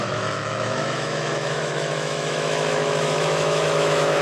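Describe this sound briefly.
Engines of unlimited displacement-class race boats running hard around the course, their pitch sliding down and back up through the turns.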